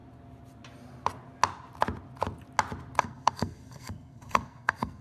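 Chef's knife rough-chopping garlic cloves on a wooden cutting board: a steady run of sharp knife strikes, about three a second, starting a little over half a second in.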